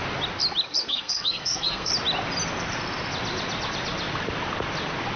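A forest songbird singing a quick run of about ten short, high sweeping chirps over roughly two seconds, followed by a fainter rapid trill, against a steady background hiss. Two small clicks come near the end.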